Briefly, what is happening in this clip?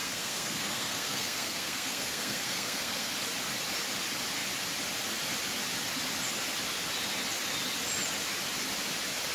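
Steady rushing of flowing water, an even hiss with no rhythm.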